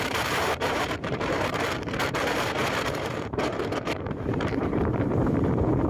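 Strong typhoon wind buffeting the microphone on a fishing boat's deck: a loud, unbroken rush with irregular gusty buffets.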